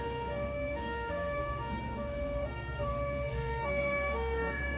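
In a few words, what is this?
siren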